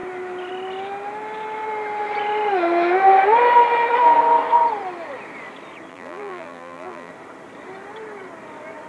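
Feilun FT011 RC speedboat's brushless electric motor whining at full speed as the boat makes a fast pass. The whine swells and jumps up in pitch as the boat closes, is loudest about three to five seconds in, then drops in pitch and fades as it goes by.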